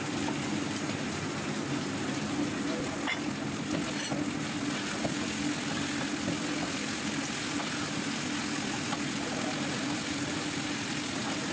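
Food frying in hot oil in a non-stick frying pan, sizzling steadily while a spatula stirs it, with a couple of spatula clicks against the pan about three and a half seconds in. A steady low hum runs underneath.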